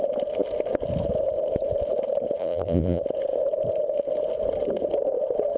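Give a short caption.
Muffled underwater water noise picked up by a submerged camera: a steady rushing, with occasional low thumps.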